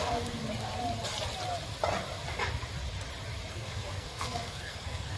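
Urad dal fritters frying in hot oil in a kadai, a faint steady sizzle, with a few short ticks and splashes as more batter is dropped in by hand.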